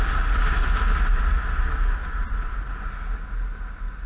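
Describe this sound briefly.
Motorcycle riding at highway speed: wind rush over the microphone and a low engine and tyre rumble.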